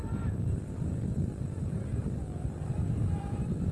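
A low, fluctuating rumble of noise with faint voices calling in the distance.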